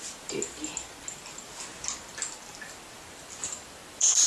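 A dog-training clicker sounding once near the end, a sharp double click as it is pressed and released. The click marks for the dog that a treat comes right after, conditioning him to the clicker.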